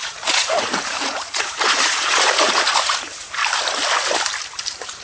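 Shallow stream trickling over rocks, with irregular splashes from feet and hands wading and reaching into the water.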